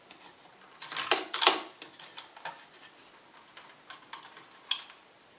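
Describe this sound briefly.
Scattered small clicks and taps of a 2.5-inch laptop hard drive and its bracket being handled and pressed into a MacBook Pro's drive bay.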